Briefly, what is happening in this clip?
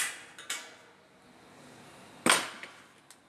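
Sharp metallic knocks from hand work on an overhead sheet-metal fascia.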